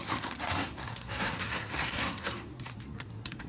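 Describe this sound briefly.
Plastic courier mailer bag being opened and handled, crinkling and rustling as the contents are pulled out.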